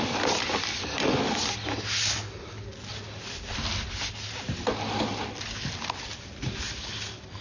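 Sewer camera push cable being pulled back up through a cleanout pipe: a rubbing, scraping noise with a few sharp clicks and knocks over a low steady hum.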